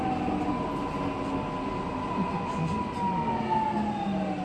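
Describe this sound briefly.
Korail 331000-series electric train with IGBT VVVF inverter drive, heard from inside the car.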